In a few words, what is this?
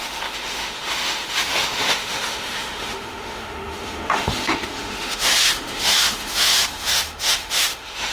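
griddle wiping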